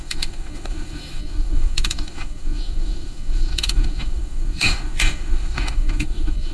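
Irregular clicks and clinks of metal tools and parts being handled, with a pair of sharper knocks about four and a half seconds in.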